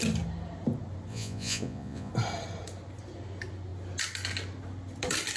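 Short, sharp scrapes, rustles and clicks of hands working with tools and wallpaper close to the microphone, about half a dozen strokes spread out, the loudest cluster near the end.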